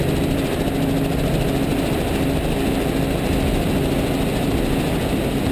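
Tour helicopter's engine and rotor running steadily in flight, a constant mechanical hum with a low drone, as picked up by a camera mounted on the aircraft.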